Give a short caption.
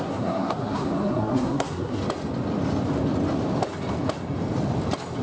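A train of pear-shaped covered hopper wagons rolling past at close range behind a 401Da diesel shunter, wheels rumbling with irregular clicks and knocks over the rail joints and brief squeals.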